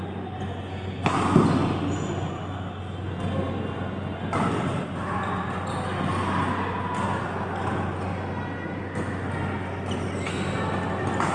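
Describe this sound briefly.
Badminton rackets striking a shuttlecock during doubles rallies in a large hall.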